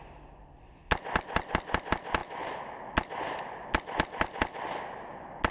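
AR-15 rifle in 5.56 with a Battlecomp 1-inch compensator firing about a dozen semi-automatic shots: a quick string of seven, a single shot, four more in quick succession, then one last shot, each trailing off.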